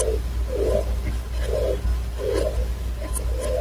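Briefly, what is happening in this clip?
A small electric fan running faintly.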